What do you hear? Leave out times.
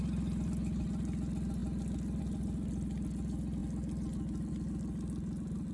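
Suzuki 50 hp four-stroke outboard motor running steadily at idle, out of the water with its boat on a trailer.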